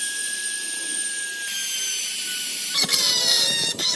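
Compact trim router running at high speed as it cuts cypress wood, a steady high whine that sags slightly under load. About three seconds in it gives way to a different high-pitched motor whine with wavering pitch: a small rotary carving tool grinding the wood with a burr bit.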